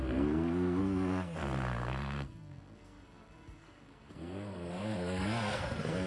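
Dirt bike engines revving up and down through the gears as they ride along a sandy trail. A loud run of rising and falling revs drops away about two seconds in. Another run builds up from about four seconds in and fades near the end.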